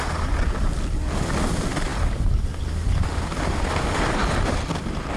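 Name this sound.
skis on snow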